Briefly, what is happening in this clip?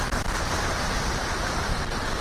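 Wind rushing over the microphone of a small camera mounted on an electric RC T-28's wing during a gusty approach and landing.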